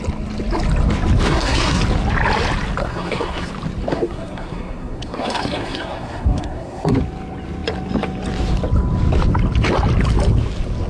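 Water splashing at the side of a kayak as a hooked snook thrashes at the surface while it is landed, with wind on the microphone. Several sharp splashes, the loudest about seven seconds in.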